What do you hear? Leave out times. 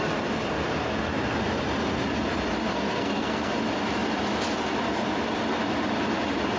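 Zanussi ZPAC9002 portable heat pump air conditioner running loud and steady in heating mode, its fan blowing with no hoses attached.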